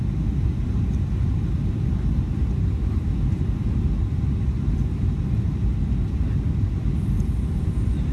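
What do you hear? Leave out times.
Steady low rumble of a jet airliner's cabin noise on approach, from the turbofan engines and airflow, heard from inside the cabin beside the wing.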